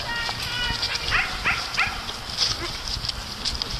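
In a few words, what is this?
dog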